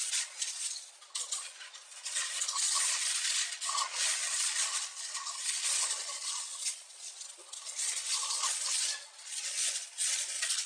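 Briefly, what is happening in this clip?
Thin strip of clear plastic bottle crinkling and crackling in the hands as it is pulled and gathered into loose coils.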